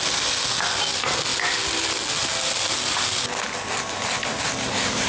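Fried rice sizzling in a hot nonstick wok over a gas flame while it is stirred and tossed. A steady hiss runs throughout, with scattered clicks and scrapes of the spatula against the pan.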